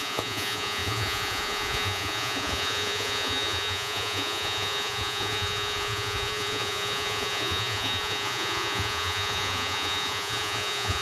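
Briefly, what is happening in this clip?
Shop vacuum running with a steady motor whine as it sucks carbon buildup and debris out from around a diesel injector hold-down in the cylinder head.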